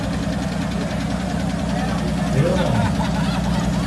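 Chevrolet Omega's 4.1-litre straight-six with compound turbochargers, idling steadily.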